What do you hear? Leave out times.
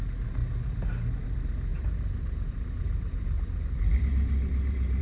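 Classic and custom cars driving slowly past one after another, a steady low engine rumble that swells louder late on as a loud car passes close.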